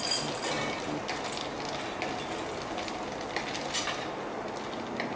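Wax pellets poured from a plastic measuring jug into a stainless steel pouring pot, a steady stream of small clicks and ticks as they land against the metal.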